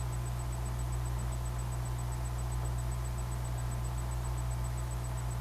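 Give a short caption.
Steady low hum with an even hiss over it, unchanging throughout, and a faint, fast, high ticking.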